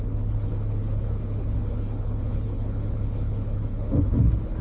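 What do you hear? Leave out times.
Steady low hum of a car heard from inside the cabin while it waits in slow traffic.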